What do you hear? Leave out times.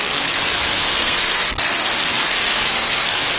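Loud steady hiss of static from a dashcam's audio recording.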